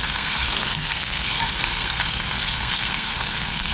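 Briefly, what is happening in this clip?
Shrimp and fish sizzling as they fry in hot oil in a pan, with a metal spoon stirring and scraping them through the oil. The sizzle stays steady throughout.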